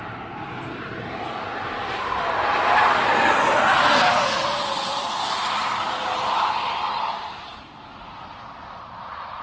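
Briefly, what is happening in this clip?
Cars driving past on a race track one after another, each engine rising to a peak and fading, its pitch gliding down and up as the car brakes and accelerates through the corners.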